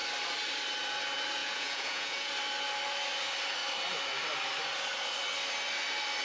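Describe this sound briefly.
Electric motor of a power cleaning tool running steadily with a constant whine.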